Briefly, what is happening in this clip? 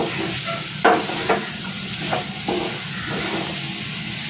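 Scrambled egg and vegetables sizzling in a non-stick frying pan, under irregular scrapes and taps of a spatula stirring them.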